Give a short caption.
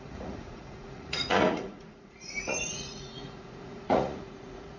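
Metallic clanks of the coupling gear between two electric locomotives being worked by hand.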